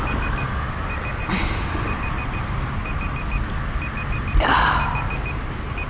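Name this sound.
phone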